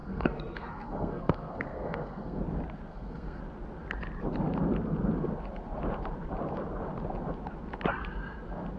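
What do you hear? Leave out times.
Bicycle riding along a path covered in wet fallen leaves: steady wind noise on the microphone and tyre rumble over the leaves, with frequent small clicks and knocks from bumps.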